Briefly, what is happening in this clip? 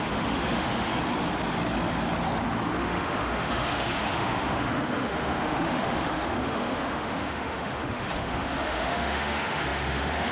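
Race support cars driving past close by one after another, a steady mix of engine hum and tyre noise on the road.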